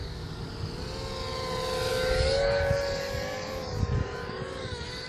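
FPV quadcopter's brushless motors and propellers whining in flight, rising in level to a peak about two and a half seconds in as it passes close, then easing off, the pitch wavering with the throttle.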